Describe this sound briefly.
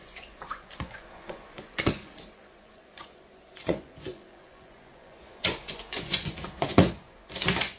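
Carrion crow bathing in a shallow clear plastic tray.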